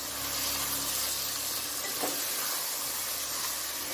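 Chopped bitter gourd, onions and spices frying in hot oil in a metal pan, a steady sizzle as a spoon stirs them, with one short knock of the spoon against the pan about two seconds in.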